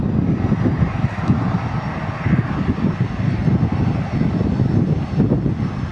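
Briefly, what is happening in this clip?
Boeing 737-800's CFM56 jet engines running as the airliner rolls along the runway, a loud uneven rumble.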